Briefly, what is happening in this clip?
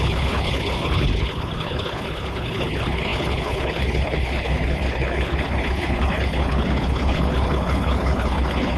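A semi truck's diesel engine idling steadily, a low rumble.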